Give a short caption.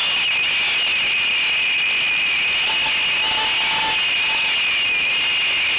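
Brushless motors and propellers of a 3-inch FPV quadcopter whining steadily over a loud hiss, picked up by the RunCam Split Mini camera's microphone on the frame.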